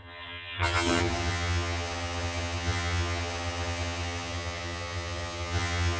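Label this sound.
engine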